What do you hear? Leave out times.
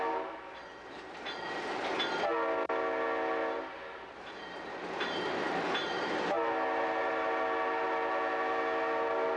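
Alco C425 diesel locomotive's air horn, heard from inside the cab, blowing long and short blasts for street grade crossings. Between the third and fourth blasts there is a long, loud stretch of the locomotive's running rumble and rattle.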